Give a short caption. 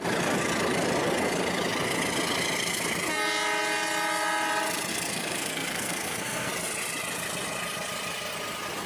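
Toy train running.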